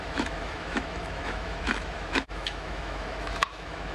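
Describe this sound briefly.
Freezer frost crunching as it is chewed: sharp, irregular crunches over a steady hiss.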